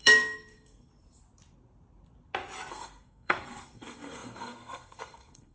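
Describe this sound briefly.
Kitchen utensils working in a dish.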